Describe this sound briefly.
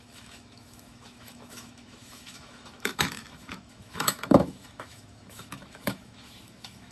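A metal fork scraping avocado flesh from its skin, with scattered clinks and knocks of cutlery against a plate and a plastic cup, in short clusters.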